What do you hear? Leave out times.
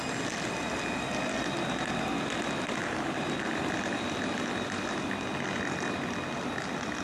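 Alstom Citadis 302 tram running along street track.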